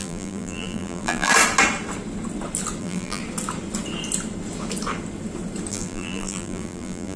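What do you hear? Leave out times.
Eating sounds of two people eating rice and fried dishes with their fingers: soft chewing, lip smacks and scattered small clicks over a steady low hum.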